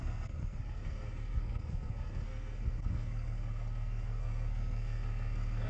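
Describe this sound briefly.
Pickup truck engine idling steadily with a low hum.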